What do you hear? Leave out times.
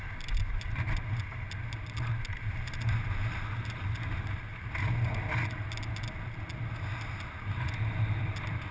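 Motorcycle engine running at a steady low speed on a loose gravel track.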